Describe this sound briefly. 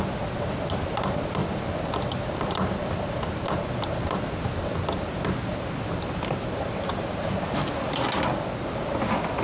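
Precision screwdriver and tiny screws clicking and ticking against a laptop's screen frame as the screws are driven back in: irregular light clicks.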